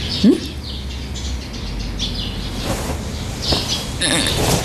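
Small birds chirping repeatedly in the background. About half a second in there is a short rising vocal sound, and near the end a brief rustling.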